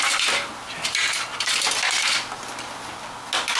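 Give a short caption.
A steel PC tower case being moved and handled: irregular metal clinks, rattles and scraping in short bursts with brief pauses between them.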